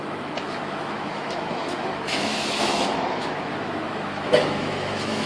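Self-service car wash pressure washer: a steady machine hum, with a short burst of spray hiss about two seconds in and a single knock near the end.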